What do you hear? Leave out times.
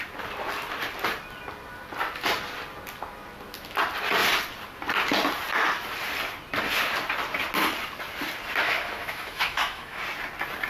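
A cardboard box being opened by hand: packing tape slit with a small tool and the flaps pulled open, giving irregular scraping, tearing and rustling of cardboard.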